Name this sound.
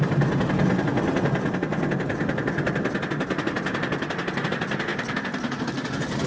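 steam locomotive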